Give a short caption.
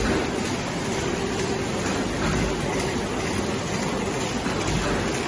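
Automatic-feeding flow pack wrapping machine running: a steady mechanical noise from the conveyor line with a faint steady hum.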